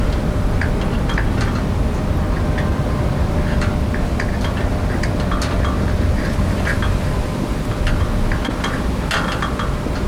berlin, mittelbuschweg: fahnenmasten - the city, the country & me: flagstaffs
wind-whipped ropes of flagstaffs
the city, the country & me: july 20, 2013